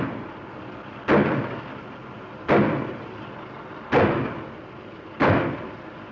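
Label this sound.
pile hammer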